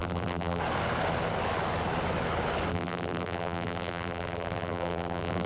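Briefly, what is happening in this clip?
Airbus NH90 TTH helicopter hovering low and setting down: steady rotor beat over the high whine of its twin turboshaft engines.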